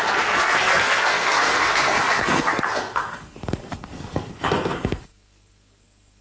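Lecture-hall audience applauding. The applause thins out about three seconds in to a few last claps and thumps. The sound then cuts off abruptly about five seconds in, leaving only a faint hum.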